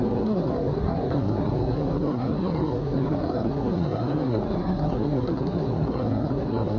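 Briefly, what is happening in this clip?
Steady, loud rush of wind and engine-and-propeller noise from a light fixed-gear airplane in low cruising flight, heard through a camera mounted outside the aircraft. A faint steady high tone runs through it.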